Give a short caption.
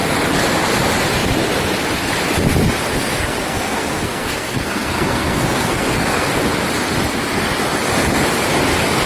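Steady rushing wind noise on the microphone, with irregular low buffeting thumps.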